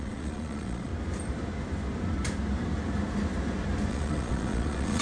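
Steady low background hum with a small click about two seconds in, then near the end a short, sharp clank of a metal lid being set on a steel pot.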